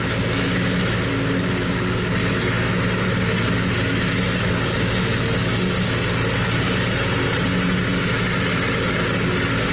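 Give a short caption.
New Idea 705 Uni System self-propelled forage harvester chopping standing corn for silage, its engine and chopper running steadily under load while it blows the chopped corn into a trailing wagon.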